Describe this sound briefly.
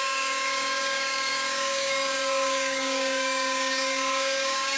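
Handheld electric router cutting a Corian solid-surface countertop: a steady high motor whine over a cutting hiss.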